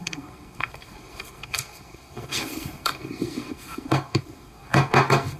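Pencil scratching on paper in short strokes, among scattered sharp clicks and knocks on the tabletop; the loudest is a quick run of three knocks about four and a half seconds in.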